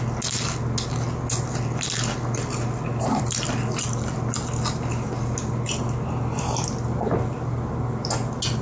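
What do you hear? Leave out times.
Close-miked eating: many crisp crunches and chewing of BHC Bburinkle boneless fried chicken and seasoned fries.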